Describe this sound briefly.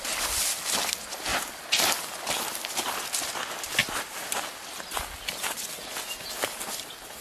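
Footsteps pushing through dense undergrowth: leaves and branches brushing steadily, with irregular sharp crackles of twigs and stems.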